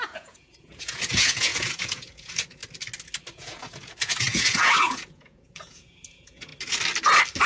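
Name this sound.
dog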